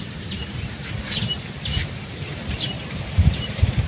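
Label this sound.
bird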